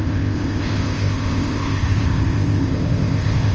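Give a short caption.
Commercial lawn mower engine running steadily while mowing, a constant hum that swells and eases a little as the mower moves about the lawn.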